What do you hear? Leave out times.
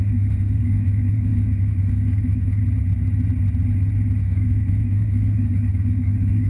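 Drag car engine idling loudly, heard from inside the cabin.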